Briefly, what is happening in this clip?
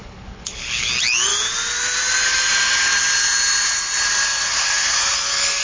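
Handheld rotary engraving tool scribing a serial number into a chip carrier.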